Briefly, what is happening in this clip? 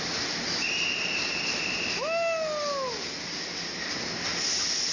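Passenger train running through a tunnel, heard from inside the carriage: a steady loud rumble of wheels on rails.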